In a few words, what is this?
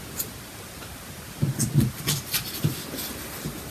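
room tone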